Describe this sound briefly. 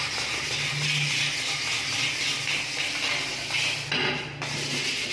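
Hand rubbing and polishing a metal motorcycle mudguard with a cloth: a steady scrubbing swish on the metal.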